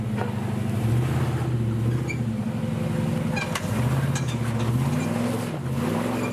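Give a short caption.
Nissan GU Patrol 4WD's engine revving up and down as it crawls up a rocky step, its pitch rising and falling with the throttle.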